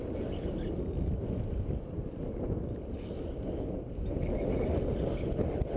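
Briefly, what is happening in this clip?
Wind buffeting a helmet-mounted camera's microphone: a steady low rumble that rises and falls, with a few faint knocks.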